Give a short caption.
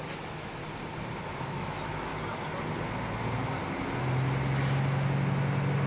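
KiHa 75 diesel railcar running under power as the train picks up speed.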